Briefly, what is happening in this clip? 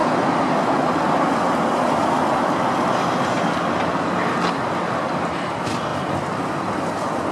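Steady noise of distant road traffic, with a couple of faint clicks; no gull calls are heard.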